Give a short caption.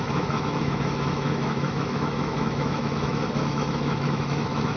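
Big-turbo Cadillac ATS-V drag car's engine idling steadily at the starting line.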